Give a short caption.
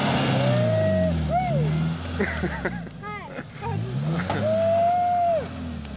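Jeep Cherokee XJ engine revving hard as it climbs a muddy, rutted slope, its pitch rising and falling several times as the driver works the throttle, with the tyres churning in the mud.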